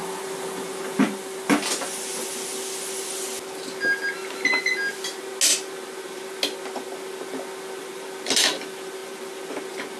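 Sharp plastic clicks and knocks of a Tefal ActiFry 2in1 air fryer's lid being opened and its pan handled, a few separate clicks with the loudest a little past halfway, over a faint steady hum.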